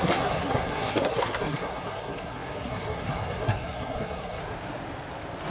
In the dock, Sound wave, Zoom H4n+ Rode NT4
New Taipei City, Taiwan, November 2011